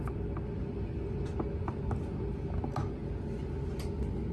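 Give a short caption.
Play-Doh ice cream maker toy being pressed, its plastic parts giving small scattered clicks as the dough is squeezed out.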